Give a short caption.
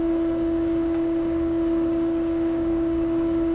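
A steady pure tone held at one pitch, with a fainter tone an octave above it.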